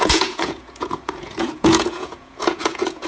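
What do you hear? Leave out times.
Thin plastic drink bottle crinkling and crackling as it is handled and cut apart with scissors.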